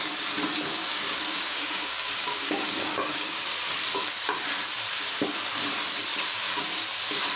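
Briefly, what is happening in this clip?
Beef chunks and sliced onions sizzling in an aluminium pot, frying in their own juices without oil or water. A wooden spoon stirs them, with frequent short knocks and scrapes against the pot.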